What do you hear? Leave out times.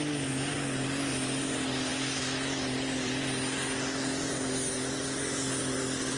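A methanol-fuelled Super Stock pulling tractor at full throttle, a high turbo whine held above the engine note.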